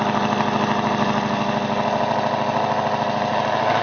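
Twin-turbo Shelby GT500's V8 idling steadily just after being started. The idle note shifts slightly near the end.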